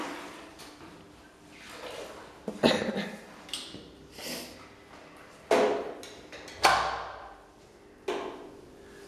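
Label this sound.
thumps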